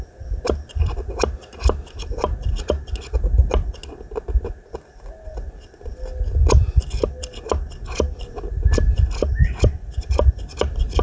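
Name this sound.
axe scraping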